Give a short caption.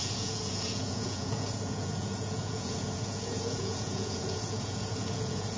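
Banana pancake batter sizzling in a hot frying pan.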